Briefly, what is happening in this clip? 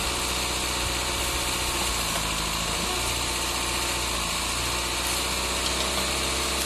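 Engine of a wheeled spider backhoe excavator running steadily as the machine works its digging arm.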